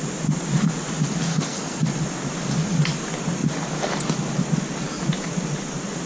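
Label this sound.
forest ambience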